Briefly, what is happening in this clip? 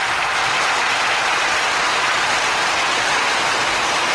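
Steady rushing of wind and tyre noise at motorway speed, heard from inside a moving car, with no engine note standing out.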